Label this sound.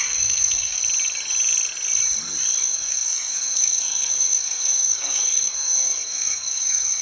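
insects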